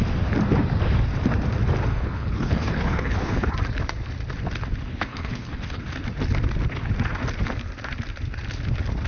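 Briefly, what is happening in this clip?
Mountain bike riding fast down a rough dirt trail, heard from a camera on the bike or rider: a steady wind rumble on the microphone over tyre noise on dirt and leaf litter, with frequent sharp knocks and rattles from the bike hitting roots and rocks.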